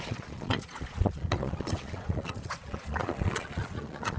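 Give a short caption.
Rowboat being rowed: a wooden oar splashing through the water and knocking in its metal oarlock at irregular strokes, with wind rumbling on the microphone.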